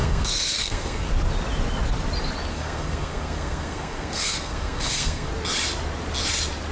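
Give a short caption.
Fly line being worked for a cast.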